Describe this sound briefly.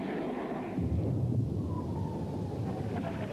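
Steady jet aircraft noise.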